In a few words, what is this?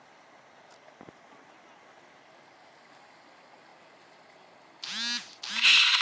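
shout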